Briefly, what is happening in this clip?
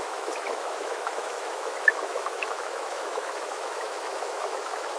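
Rain falling on calm water: a faint, steady hiss speckled with the small ticks of individual drops.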